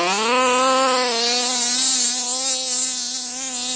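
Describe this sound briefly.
HPI Baja 5B RC buggy's ported two-stroke engine, with a reed-valve case and a TGN tuned expansion pipe, revving hard as the car is driven. It climbs to high, steady wails, and its pitch dips and climbs again several times as the throttle is lifted and reapplied. It fades while the car is farther off.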